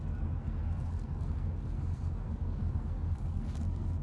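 Whale-watching boat's engine running with a steady low rumble.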